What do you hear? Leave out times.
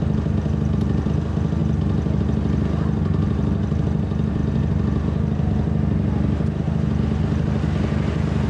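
A motor vehicle's engine idling steadily in street traffic, a constant low drone.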